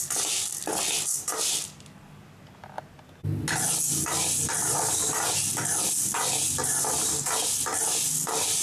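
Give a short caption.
A steel spoon stirs urad dal and chana dal roasting in a metal kadai. The lentils rattle and the spoon scrapes against the pan in quick ticks.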